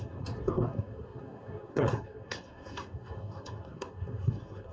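Scattered clicks and knocks of a Viaris blender's plastic base being worked loose and pulled off its metal motor housing by hand. The loudest knock comes about two seconds in.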